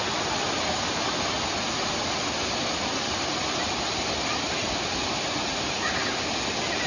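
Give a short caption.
Small waterfall cascading over limestone ledges.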